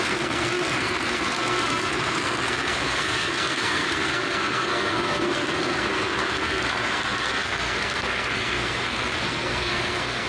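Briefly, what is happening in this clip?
Polar Express model train, steam locomotive No. 1225 pulling its passenger cars, running steadily along the track: an even rumble of wheels and motor with a faint held hum.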